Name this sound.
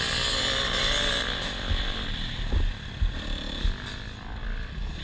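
dirt bike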